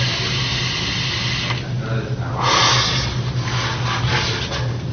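A person vaping from a pod vape: a long airy draw on the mouthpiece, then a loud breathy exhale of the vapor a little past halfway, followed by softer breaths. A steady low hum runs underneath.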